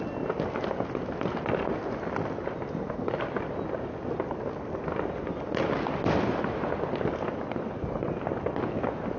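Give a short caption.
Fireworks display: faint, irregular cracks and pops.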